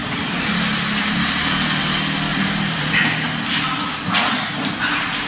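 Steady hiss with a low hum in the first half. From about three and a half seconds in come several sharp slaps and scuffs: arm-on-arm contact and footwork of two people sparring Wing Chun gor sau.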